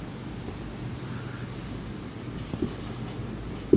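Marker pen writing on a whiteboard: faint scratching strokes, with a few light taps of the pen on the board, the sharpest near the end.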